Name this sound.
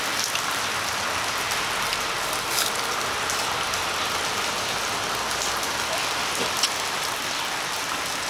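rain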